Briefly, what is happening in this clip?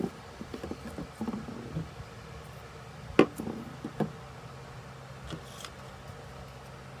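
Small objects being set down and shifted on a hard glossy shelf.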